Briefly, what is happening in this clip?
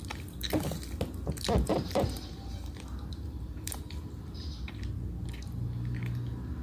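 Wet sucking and chewing sounds of a person eating jelly squeezed from a torn-open drink pouch.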